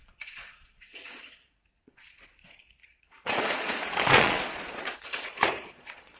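Paper and plastic wrapping crinkling and rustling loudly as the package is torn and cut open, starting about three seconds in; a few faint soft steps and rustles come before it.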